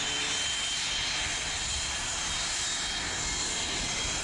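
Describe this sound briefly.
Turbojet engines of vintage jet fighters taxiing at close range: a loud, steady high-pitched turbine whine that slowly rises in pitch.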